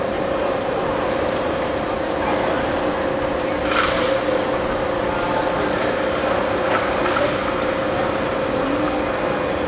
Gare Thiers, Nice, France - Train arriving
Location: Platform 1
Direction: facing North West
Recorder: ZOOM H1